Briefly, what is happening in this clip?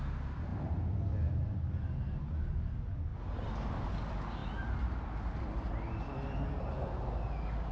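Street traffic: a steady low engine rumble of vehicles on the road.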